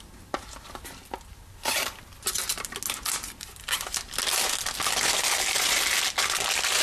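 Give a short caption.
Packaging being handled and pulled open.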